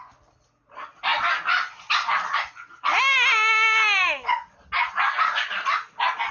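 Puppies play-fighting: rough growling barks, then one long high whine of about a second and a half that drops in pitch as it ends, then more growling barks.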